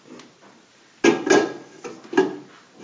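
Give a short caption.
A bowl being pushed across the counter and into a microwave, with a series of knocks and scrapes.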